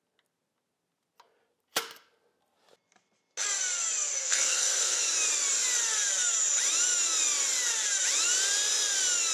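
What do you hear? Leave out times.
Bosch corded electric drill fitted with a screwdriver bit, undoing the screws of a crankcase window cover on a Scott two-stroke motorcycle engine.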